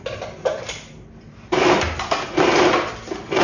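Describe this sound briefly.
Bagless canister vacuum cleaner: a few short surges of suction noise with quiet gaps between them.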